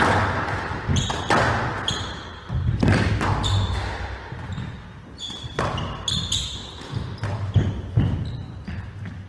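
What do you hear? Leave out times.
A squash rally.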